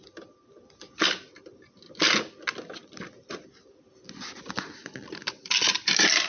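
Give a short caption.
Toy garbage truck's plastic bin-lifting arm and small plastic wheelie bins being handled: a series of sharp plastic clicks, knocks and clatter.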